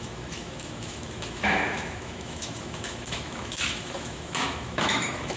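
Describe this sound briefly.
Wire grill basket of chicken legs rattling and knocking against the metal brazier frame as it is lifted, flipped and set back down over the charcoal. A few separate clanks.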